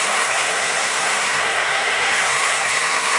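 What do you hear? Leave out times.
Large sawmill band saw running steadily and cutting through a log, a continuous loud machine noise with a high whine held over it.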